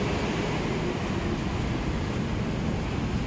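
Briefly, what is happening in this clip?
Steady low rumble of city traffic and a slowly approaching commuter train, with no single sound standing out.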